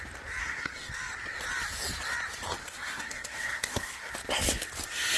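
Crows cawing over and over, with footsteps and rustling in dry grass and a few low thumps.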